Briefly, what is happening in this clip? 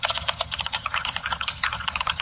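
Fast, continuous typing on a DA mechanical TKL keyboard with Gateron Red linear switches lubed with Krytox 205g0 and band-aid-modded stabilizers: a dense, unbroken stream of keystroke clacks.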